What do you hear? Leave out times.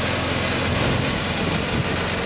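Komatsu KSS8S III tracked snowblower's small petrol engine running steadily.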